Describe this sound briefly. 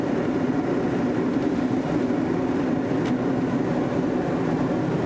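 IMO tunnel car wash's rotating brushes and water spray working over the car, heard from inside the cabin as a steady, loud wash noise.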